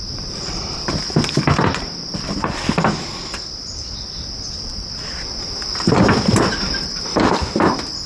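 Footsteps over scattered sheet-metal tin and dry leaf litter, several sharp steps in two bunches, about 1.2 to 2.5 seconds in and again from about 5.5 seconds in. Behind them an insect keeps up a steady high-pitched trill.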